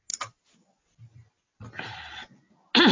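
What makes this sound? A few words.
cough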